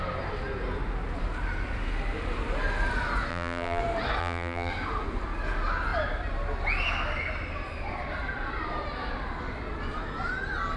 Brussels, Avenue Saint-Augustin, schoolyard